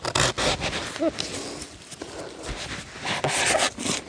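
Irregular rubbing and scraping, a string of short scratchy strokes of uneven spacing.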